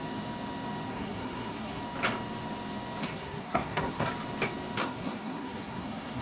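Ampex 2-inch quadruplex videotape machines running, a steady machine hum with a constant high whine. Between about two and five seconds in come a few sharp clicks and clunks as an operator handles one of the machines.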